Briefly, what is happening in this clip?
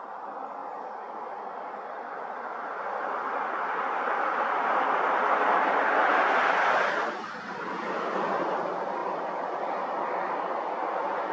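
Road traffic noise of engines and tyres.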